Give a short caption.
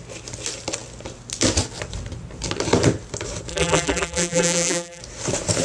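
A package being cut and torn open with a knife: irregular crinkling, rustling and ripping of the packaging, with short sharp crackles in between.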